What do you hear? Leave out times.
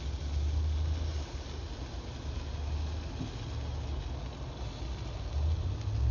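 Barbecue-sauce-glazed beef brisket and chicken wings sizzling steadily on a grill grate over a wood fire.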